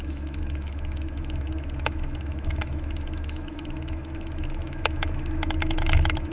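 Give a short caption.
Inside a moving car.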